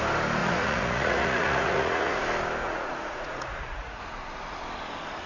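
Honda PCX 150 scooter's single-cylinder engine running steadily as it climbs a ramp. Its note fades about two and a half seconds in, leaving a steady hiss.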